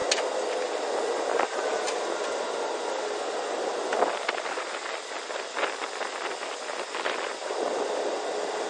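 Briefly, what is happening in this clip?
A steady outdoor hiss with many scattered sharp clicks and clanks, like tie-down chains and binders being handled against the steel trailer deck.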